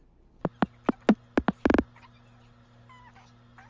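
Kick drum one-shot samples auditioned one after another, about seven short hits in quick succession in the first two seconds, the last one longer and fuller.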